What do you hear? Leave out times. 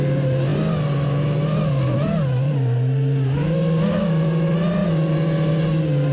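FPV drone's motors and propellers buzzing steadily.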